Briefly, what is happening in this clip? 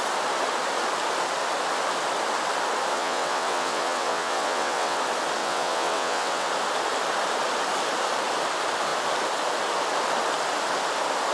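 Shallow mountain stream running over stones and pebbles: a steady, even rush of flowing water.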